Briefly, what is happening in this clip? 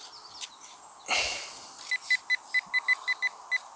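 Handheld metal-detecting pinpointer beeping in fast, even pulses as it is worked over a dug soil plug.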